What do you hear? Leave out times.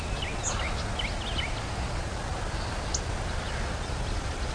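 Outdoor pondside ambience.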